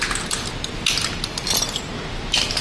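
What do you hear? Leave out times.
Footsteps crunching over broken glass and debris.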